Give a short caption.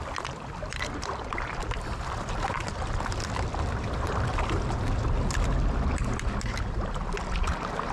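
Small waves lapping and trickling among oyster-covered rocks at the water's edge. The sound grows louder.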